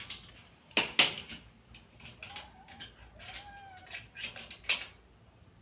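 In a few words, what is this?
clatter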